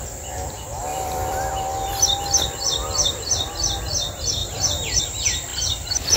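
A small bird calling outdoors: a short high chirp repeated over and over, about three or four a second, starting about two seconds in, with a couple of lower falling notes near the end. A faint drawn-out tone sounds in the distance early on.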